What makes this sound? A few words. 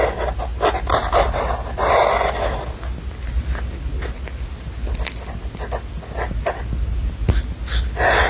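pencil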